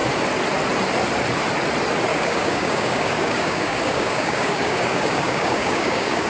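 Small mountain brook rushing steadily over riffles and pocket water, an even, unbroken rush. The stream is running high with snowmelt.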